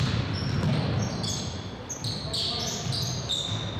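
Basketball game sounds in a large gymnasium: sneakers squeaking in short, repeated high chirps on the hardwood floor as players cut and stop, with a basketball bouncing.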